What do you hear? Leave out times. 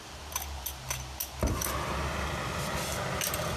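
Flint striker clicking several times at an oxy-fuel cutting torch's tip.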